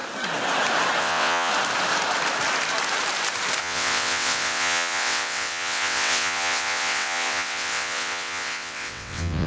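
Live audience applauding steadily, with a short dip near the end.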